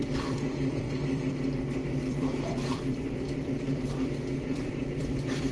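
Pasta being tossed and stirred with a plastic spaghetti server in a nonstick frying pan: faint soft scrapes and clicks, over a steady low mechanical hum.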